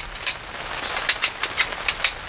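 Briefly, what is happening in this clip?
Steady rain falling.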